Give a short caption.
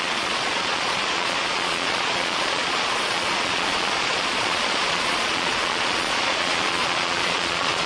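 Small waterfall splashing over rocks into a pond: a steady, even rush of falling water.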